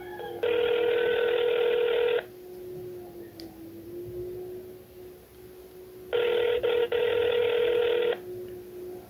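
Ringback tone of an outgoing call, playing through a Samsung Instinct SPH-M800's speakerphone. Two steady, slightly buzzy rings, each about two seconds long, come about four seconds apart; the second ring drops out briefly partway through.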